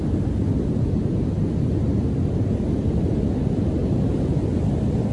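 Storm-churned ocean surf breaking offshore and washing up the sand, a steady low rumble.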